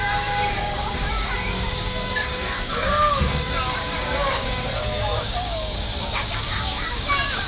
Guanhai Blvd., Bali Dist. - Children's playground
Cicadas cry, Traffic Sound, hot weather, Children's playground
Sony PCM D50+ Soundman OKM II